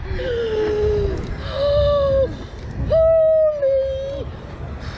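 Women riders on a Slingshot reverse-bungee ride letting out long, drawn-out screams as the capsule is flung, three held cries with the longest and loudest a little past halfway, over a low rumble of wind on the microphone.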